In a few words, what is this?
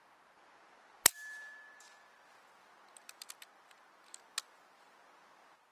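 air rifle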